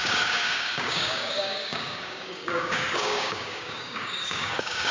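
A basketball game in the background: a ball bouncing on the court with players' voices, really loud.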